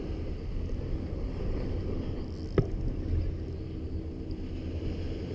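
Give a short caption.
Steady low rumble of wind and surf on the microphone.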